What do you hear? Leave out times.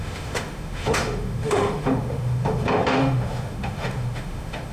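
Irregular light clicks and clinks of metal parts being handled and fitted on a small metal-cutting bandsaw, a few of them with a brief metallic ring.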